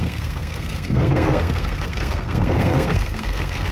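Heavy rain falling on the roof and windscreen of a moving car, heard from inside the cabin, loud and uneven, with swells of louder pattering.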